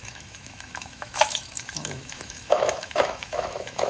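Pieces of pork skin frying in very hot oil in a pot, sizzling steadily with scattered sharp pops and crackles as the skins start to burst into pururuca. The loudest crackles come about one and a half seconds in and again around three seconds in.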